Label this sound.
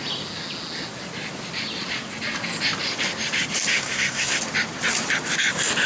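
footsteps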